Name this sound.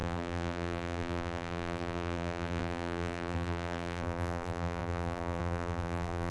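siren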